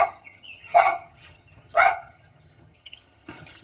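A dog barking three times, about a second apart.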